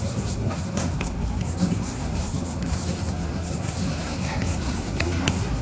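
Chalk writing on a blackboard: a string of short, quiet scratches and light taps as letters are written out.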